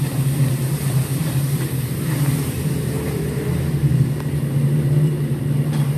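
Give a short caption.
A steady low hum under a spatula stirring semolina into hot ghee and milk in a wok.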